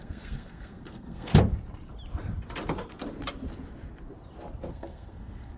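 Knocks and clatter against an aluminum jon boat's hull and floor as gear and fish are handled, the loudest knock about one and a half seconds in, followed by a few lighter taps over a low rumble.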